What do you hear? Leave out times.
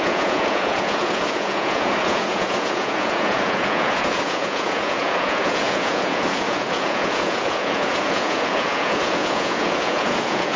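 Many fireworks exploding at once: a loud, dense, unbroken crackle of countless overlapping bangs.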